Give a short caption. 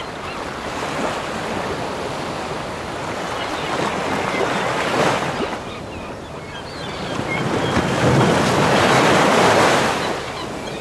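Harbour water washing at the shore, with wind gusting on the microphone.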